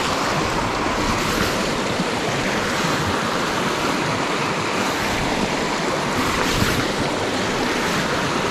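Steady rushing of a small mountain creek running over rocks and riffles.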